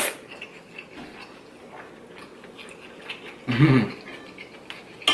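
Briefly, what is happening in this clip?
Person slurping ramen noodles and broth in repeated loud bursts.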